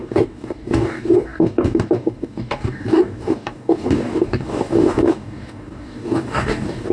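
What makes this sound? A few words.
spatula stirring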